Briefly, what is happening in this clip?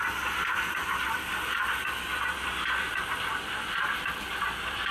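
Doehler & Haass DCC sound decoder in a model LMS Class 8F steam locomotive, running slowly with a goods train.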